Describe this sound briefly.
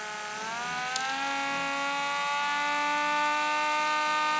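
3D-printed miniature 10/12-port siren spun up by a drill, sounding two notes at once.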